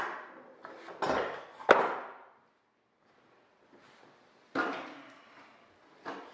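Wooden knocks and clatter as a wooden stand is handled and set down on a concrete floor: two sharp knocks in the first two seconds, then after a short pause a few duller thumps.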